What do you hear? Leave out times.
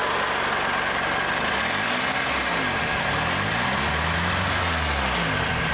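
Carbureted Nissan 12-valve four-cylinder engine running steadily at idle, its carburetor cleaned of the clog that had kept fuel from spraying and made it hard to start.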